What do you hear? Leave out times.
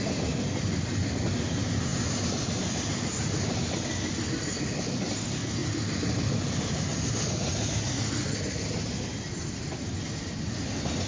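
Double-stack container well cars of a freight train rolling past at close range.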